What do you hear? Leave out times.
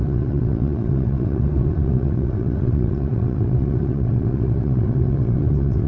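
Airliner cabin noise in flight: a steady low rumble of the engines and airflow.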